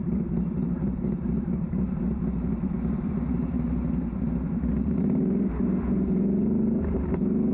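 Off-road vehicle engine running steadily under load on a trail, its pitch climbing a little in the last couple of seconds as it revs up.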